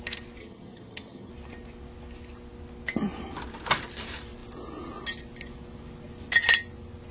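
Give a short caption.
Metal parts of a Carter WA-1 carburetor clinking and knocking as they are handled and set down while the float and float pan are taken out.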